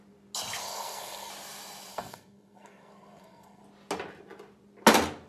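A freshly poured silver bar, still hot, quenched in a bowl of water: a sudden loud hiss about half a second in that fades away over nearly two seconds. Later come two sharp knocks, the second the loudest.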